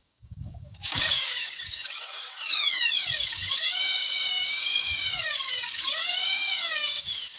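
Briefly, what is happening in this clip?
Electric drill with a size-6 bit drilling out a bolt broken off inside a threaded hole in an engine block, run gently in three bursts with short pauses. Its whine rises and falls in pitch as the trigger is eased.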